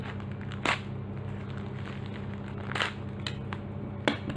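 Plastic courier mailer being slit with a utility knife and torn open by hand: sharp crackles of the plastic, loudest about a second in, with more around three and four seconds.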